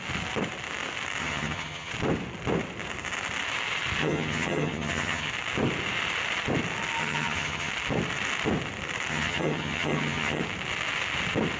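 Fireworks going off in a rapid, irregular string of bangs, about one every half second to second and a half, over a steady crackling hiss. A short whistle rises above them twice.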